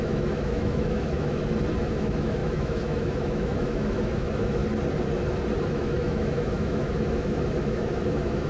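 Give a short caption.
Fokker 50 turboprop engine running at the stand, heard from the flight deck during engine start.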